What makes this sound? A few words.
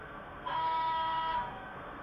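model train horn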